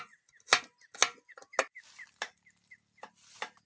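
Kitchen knife slicing shallots and garlic on a small wooden board: a series of sharp knocks, about two a second.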